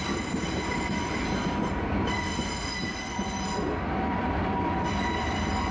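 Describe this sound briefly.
Train wheels squealing on curved track, a high squeal with many overtones that comes and goes.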